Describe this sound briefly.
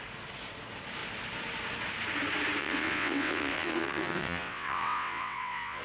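Double-decker bus driven hard through a tight turn.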